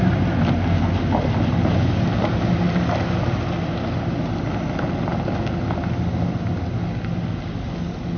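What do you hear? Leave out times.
A 2010 Chevrolet Silverado 2500HD's 6.0-litre V8 gas engine running as the pickup drives over loose gravel, with a steady low engine note and a scatter of small crunches and clicks from the tyres.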